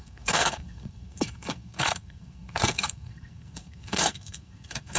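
Gray squirrel caught in a wire-mesh cage trap, thrashing and rattling the cage: a string of sharp, irregular clanks and knocks.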